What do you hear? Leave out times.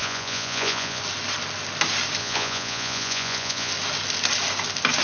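Fried rice sizzling in a nonstick frying pan while a spatula stirs and scrapes it, with frequent short scrapes against the pan.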